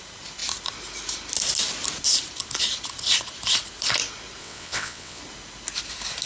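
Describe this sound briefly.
Plastic screw cap being twisted off a small Hosch superglue bottle.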